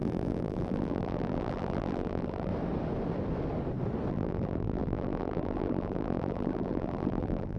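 Steady wind noise rushing over the camera microphone of a motorcycle on the move, with the bike's running and road noise buried in it.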